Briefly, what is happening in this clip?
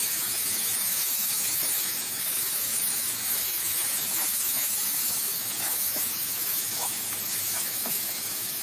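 Tomato paste and flour frying in butter in a non-stick pan, sizzling steadily while a wooden spoon stirs it, with a few light clicks from the spoon against the pan.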